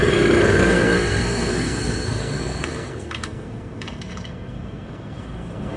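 A steady engine rumble with a hiss, like motor-vehicle noise, loud at first and fading away over about three seconds, then a few light clicks and taps.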